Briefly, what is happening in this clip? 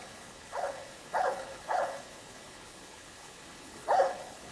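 Jämthund (Swedish elkhound) baying at a moose: about a dozen single barks at an uneven pace.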